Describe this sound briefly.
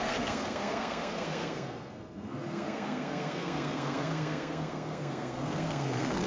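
Lancia Delta rally car's engine revving hard.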